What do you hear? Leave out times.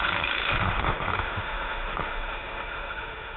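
Go-kart engine running at speed, its pitch rising and falling with the throttle, with scattered knocks.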